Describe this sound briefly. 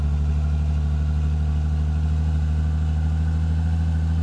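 Truck engine running at a steady low drone, its pitch holding even throughout.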